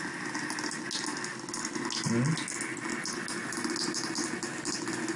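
Thin stream of water running from a bathroom sink faucet into the basin with a steady splash. A cat lapping at the stream breaks it into quick, irregular little clicks and splats, several a second.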